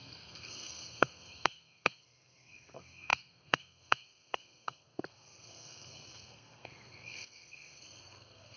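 About nine sharp wooden knocks over some four seconds as a small carbon-steel bushcraft knife is knocked into a short split stick of wood. Insects chirr steadily in the background.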